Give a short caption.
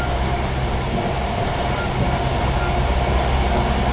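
Pesa 218Mc diesel train running along the line, heard from inside the carriage: a steady low rumble of engine and wheels on the rails, with a faint steady whine above it.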